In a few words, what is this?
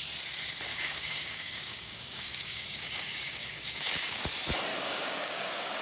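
tire valve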